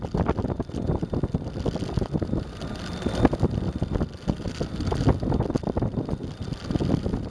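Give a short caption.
Electric skateboard rolling fast over asphalt, heard through a microphone mounted on the board: a rough wheel and deck rumble with steady rattling, mixed with wind buffeting the microphone, swelling and easing with a few brief lulls.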